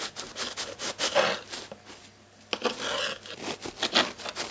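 A knife sawing back and forth through a crusty flatbread topped with sesame and nigella seeds on a wooden board, in quick rasping strokes, with a short pause a little after two seconds in.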